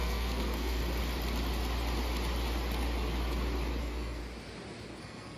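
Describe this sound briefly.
O gauge three-rail model train, a steam locomotive with passenger cars, running on metal track: a steady rumble of wheels and motor that grows a little louder.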